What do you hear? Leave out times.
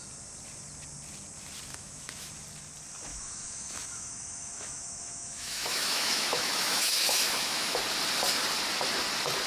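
A steady high insect trill in a bean field, with a couple of sharp clicks.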